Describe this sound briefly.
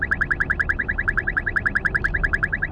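Uniden R3 radar detector sounding its Ka-band alert, a rapid, steady string of high-pitched beeps without a break. It signals Ka-band police radar detected at 34.6 GHz.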